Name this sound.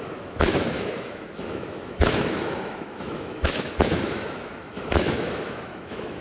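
firework cake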